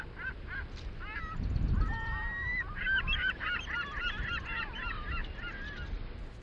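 Seabirds calling in many short, wavering notes, the calls crowding together from about two and a half seconds in, over a low rush of wind and sea.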